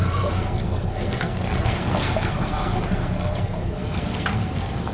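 Boat engine running at idle, a steady low hum, with water lapping and trickling against the hull.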